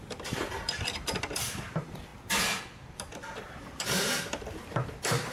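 Two metal wrenches working a nylon-insert lock nut tight on the stop-arm actuator's bolt: a series of short scraping, clicking bursts as the wrench is turned and reset, about one a second.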